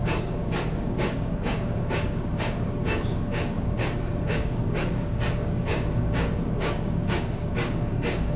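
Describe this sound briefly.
Breath of fire, the Kundalini yoga pranayama.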